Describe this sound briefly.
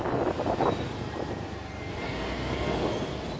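Honda scooter riding along a town road.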